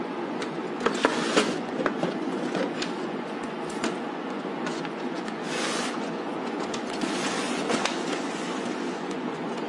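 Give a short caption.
Handling noises: scattered clicks, knocks and short rustles over a steady background hiss as a CRT television and its cables are moved about and set up.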